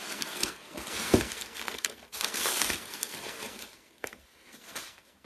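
Cardboard shipping box and its packing being rustled and scraped while a vinyl LP is pulled out, with a sharp knock about one and a half seconds in. The handling gets quieter, down to a few light clicks, near the end.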